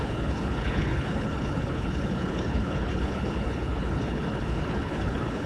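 Steady low background rumble with a faint hiss, unchanging throughout, with no distinct sounds standing out.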